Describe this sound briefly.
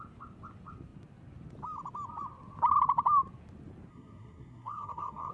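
Zebra dove (perkutut) cooing.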